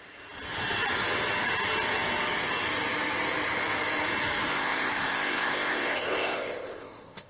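Handheld hair dryer switched on, blowing steadily with a faint whine for about six seconds, then switched off and winding down. A couple of small clicks come near the end.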